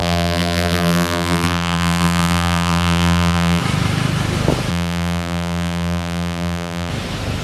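A motor vehicle passing by on a road, its engine and tyre noise swelling to a peak about a second in and then fading away.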